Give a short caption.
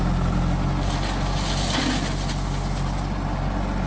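Diesel engine of heavy machinery running steadily.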